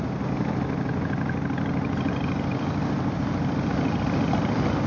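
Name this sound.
motorcycle engine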